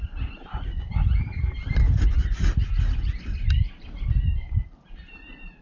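Wind gusting against the microphone, with repeated short, high-pitched animal calls in the background and a couple of sharp clicks.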